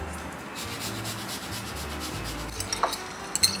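Fresh ginger rubbed across a small handheld grater, a soft steady grating, then a few light clicks of a metal spoon against a ceramic bowl near the end.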